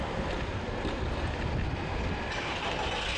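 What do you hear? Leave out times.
Road traffic passing a moving bicycle, with a steady rumble of wind on the microphone. Vehicles swell past several times.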